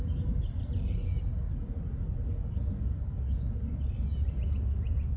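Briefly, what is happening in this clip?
Steady low rumble of distant fighter jet engines on the runway.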